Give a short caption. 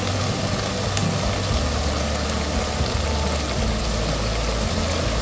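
Methi and chana dal frying in their separated oil in an open pressure cooker, a steady sizzle: the oil coming apart from the masala, the sign that the dish is ready.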